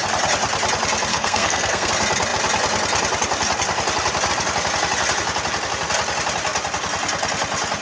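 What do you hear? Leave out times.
Small engine of a self-propelled fodder cutter running steadily with an even, rapid beat while the machine drives forward and mows a standing green fodder crop.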